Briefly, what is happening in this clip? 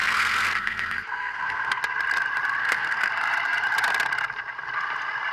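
Thunder Tiger RC buggy running flat out on dirt: its motor gives a high, steady whine that wavers in pitch, with clicks and rattles from the chassis and tyres on the loose surface.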